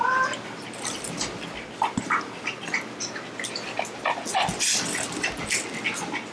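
Two Boston terriers tussling quietly over a plush toy: a brief high whine just after the start, then scattered soft breaths, mouthing and chewing on the toy.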